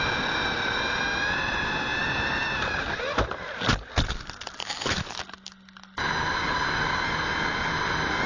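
Electric RC truck running at speed with a steady high motor and gear whine, heard from its onboard camera, then crashing and tumbling: a cluster of sharp knocks and clatter, the loudest about three and a half seconds in. After a short quieter stretch with a low hum, the whine cuts back in abruptly.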